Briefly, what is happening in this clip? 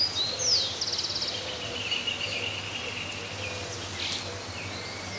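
Several small birds calling and singing: repeated chirps, short rising and falling whistles and a few buzzy trills, over a low steady hum.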